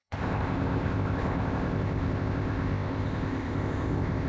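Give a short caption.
Busy mixed road traffic: motorcycles, cars, trucks and a city bus passing, a continuous run of engine and tyre noise.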